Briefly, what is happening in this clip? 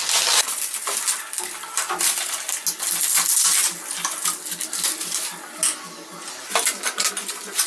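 Plastic packing wrap crackling, rustling and tearing as it is cut and pulled off a new foldable table's wooden top and metal frame, with scattered clicks and knocks of the parts being handled.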